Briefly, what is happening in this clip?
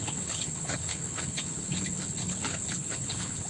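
People eating with their hands: soft, scattered clicks and smacks of chewing and of fingers picking food from rice and a metal tray, over a steady high-pitched hiss.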